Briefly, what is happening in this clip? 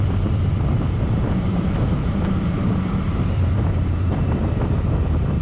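Yamaha MT-09 Tracer's inline three-cylinder engine running on the move, with wind and road noise.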